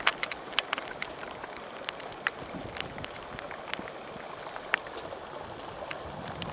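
Rain pouring onto a flooded street: a steady hiss with many sharp drop impacts scattered through it.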